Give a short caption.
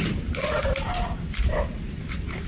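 Eating sounds: a person biting and chewing Korean fried chicken close to the microphone, with a few sharp crunching clicks.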